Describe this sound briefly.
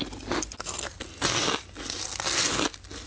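Close-miked crunching of ice being bitten and chewed.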